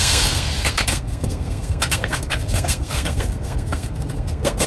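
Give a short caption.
Tile-laying work sounds.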